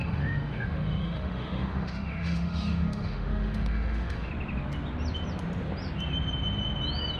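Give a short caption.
Songbirds singing a run of clear whistled phrases and chirps over the steady rush of flowing river water.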